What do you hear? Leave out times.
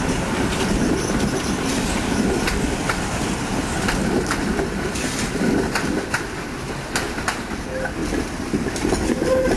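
Tatra trams rumbling past at close range, their wheels clicking over rail joints and points.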